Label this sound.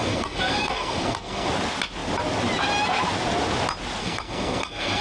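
hammer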